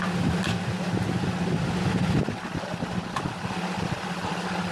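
A hot soldering iron scraping and melting through the plastic of a car fog-lamp housing, making a few short sharp clicks over a steady low hum.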